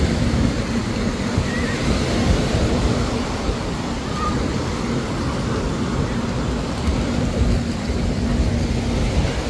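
Small sea waves washing up the sand, with wind buffeting the microphone and a faint steady hum underneath.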